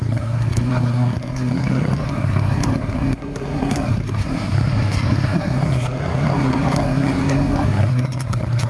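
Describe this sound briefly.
Honda CB500X parallel-twin engine running at low revs over a rough dirt track, its pitch rising and falling with the throttle, with clatter and small knocks from the ride.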